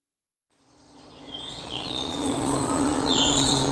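Silence, then faint outdoor ambience fading in after about a second: a few short bird chirps over a steady low hum.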